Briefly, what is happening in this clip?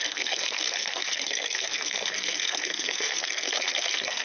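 Steady stream of water running from a brass standpipe tap and splashing onto the ground below.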